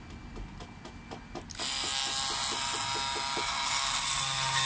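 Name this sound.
oscillating multi-tool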